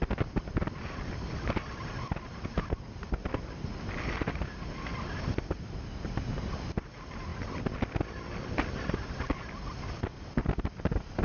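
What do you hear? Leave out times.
Wind buffeting the microphone of an action camera mounted outside a moving vehicle, a dense, continuous crackling rumble, with the vehicle's running noise underneath.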